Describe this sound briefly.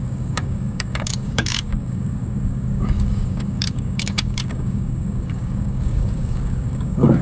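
Half-inch ratchet and socket on transmission bellhousing bolts: scattered metallic clicks and clinks, some in short quick runs, as bolts are snugged down by hand. A steady low hum runs underneath.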